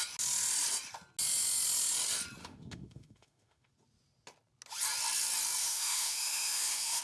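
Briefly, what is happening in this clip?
Power saw, most likely a circular saw, cutting through wooden rafter tails along a chalked line.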